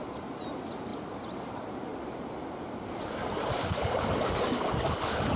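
Steady outdoor background with a few faint bird chirps. About three seconds in it gets louder with irregular rustling and swishing of tall grass and soft thuds of footsteps as someone walks through it.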